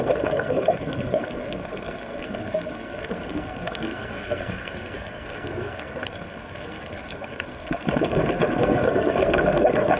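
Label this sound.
scuba bubbles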